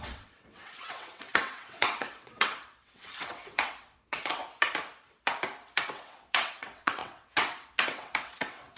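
Hockey stick blade and puck clacking on a plastic shooting pad as the puck is stickhandled back and forth. The sharp clacks come faster as it goes, about two to three a second, each dying away quickly.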